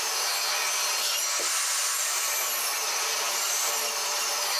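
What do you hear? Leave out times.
Portable table saw running and cutting a glued-up fir and pine panel. Its high whine dips and recovers several times as the blade bites into the wood.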